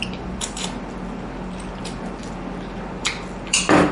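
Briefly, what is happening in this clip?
A person eating noodles with metal chopsticks: soft chewing and a few light clicks.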